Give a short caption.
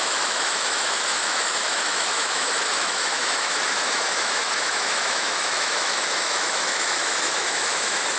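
Loud, steady rush of river rapids below a waterfall, an even hiss of tumbling water.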